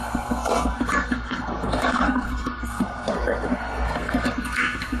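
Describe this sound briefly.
Two metal spatulas chopping and scraping crushed biscuits and cream on a stainless-steel ice-cream-roll cold plate: quick metallic taps and clicks.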